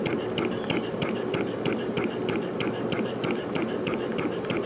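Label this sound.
air engine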